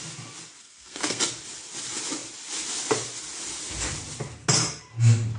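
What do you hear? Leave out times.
Thin plastic bag crinkling and rustling in irregular bursts as it is pulled off a portable embroidery machine.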